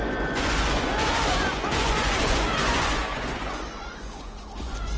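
Rapid automatic rifle fire in a gunfight, dense overlapping shots, dying away about three and a half seconds in.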